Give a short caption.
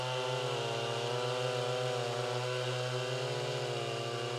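Gasoline chainsaws at full throttle, chains cutting through a round of very dry, hard firewood: one chain freshly sharpened, the other run about two tanks of gas since sharpening.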